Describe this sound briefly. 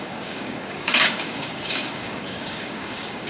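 A paintbrush swishing varnish onto a wooden chair: faint, irregular bristle strokes scratching over the wood, a few of them louder.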